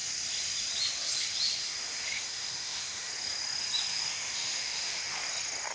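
Insects chirring faintly and steadily in high, even tones, with a few short faint chirps over them.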